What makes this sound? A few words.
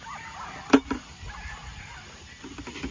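footsteps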